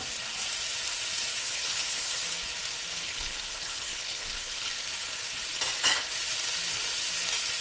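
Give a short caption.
Diced onion, celery, carrot and zucchini sizzling in hot olive oil in a Dutch oven, a steady hiss.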